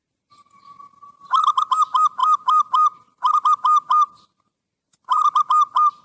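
Zebra dove (perkutut) cooing: a soft drawn-out purr, then three phrases of quick, clipped coo notes, the first phrase the longest at about seven notes and the next two about four each.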